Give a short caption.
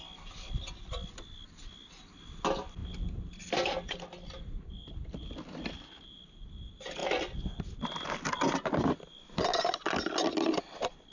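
Clatter and clinks of metal camp-stove parts and a plastic stove case being handled.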